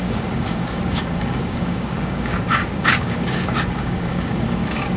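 Scissors snipping through a sheet of printed photo paper: several faint, short cuts at uneven intervals.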